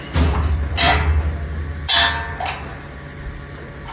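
Sharp metallic clinks from a steel brake pedal being worked onto its pivot in the pedal-box bracket: two loud ones about a second apart and a fainter third, over a low hum.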